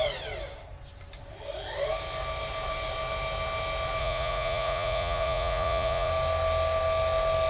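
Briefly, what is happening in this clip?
Celestron CGX-L equatorial mount's motor slewing in right ascension with a steady high whine.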